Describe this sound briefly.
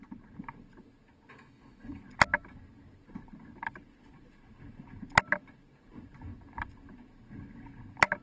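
Sportfishing boat rocking on a choppy sea: a steady low rumble of wind and water.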